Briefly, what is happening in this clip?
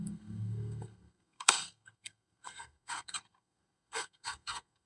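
Plastic control knob being pressed onto the shaft of a Taffware V8S sound card and turned.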